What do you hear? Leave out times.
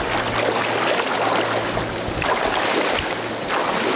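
Footsteps wading through shallow swamp water, with a splash and slosh at each step.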